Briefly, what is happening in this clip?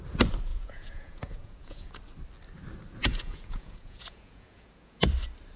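An axe chopping firewood.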